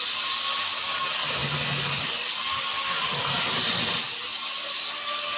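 Loud, steady rustling hiss of hands gliding over the hair, scalp and neck close to the microphone during a face-yoga self-massage. It starts abruptly as the hands reach the head and eases off near the end as they move down and away.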